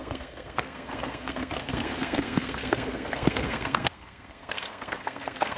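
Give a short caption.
Downhill mountain bikes riding past on a rocky dirt trail, several passes in turn, each swelling and fading: tyres crunching and skidding over dirt, leaves and rock.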